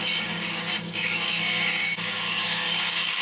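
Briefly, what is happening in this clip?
Wood lathe running with a steady hum while a hand-held turning tool takes final clean cuts on a spinning chokecherry goblet.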